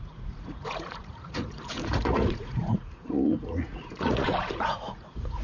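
Short, irregular splashes of water beside an aluminium boat as a hooked bass thrashes at the surface and is brought into a landing net; the loudest splash comes a little past two seconds in.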